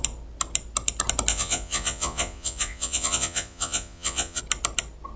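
Computer mouse button clicked repeatedly in a quick, faint run, about three clicks a second, stopping about four and a half seconds in. Each click steps a scoring app's game clock down by one second.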